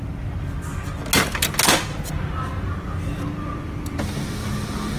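Two or three sharp plastic clacks about one and a half seconds in, then about four seconds in the HP LaserJet Pro M203dn laser printer's motor starts and runs with a steady low hum.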